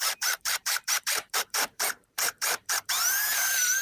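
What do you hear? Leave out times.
Milwaukee cordless drill boring a half-inch hole into a PVC door jamb.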